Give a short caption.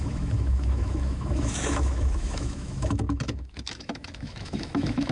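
Wind buffeting the microphone over water lapping at a kayak, a steady low rumble.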